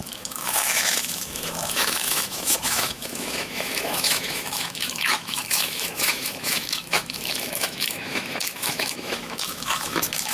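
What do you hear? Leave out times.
Close-up crunching and chewing of crispy, breaded deep-fried pork cutlets (tonkatsu): the fried crust crackles with each bite and chew.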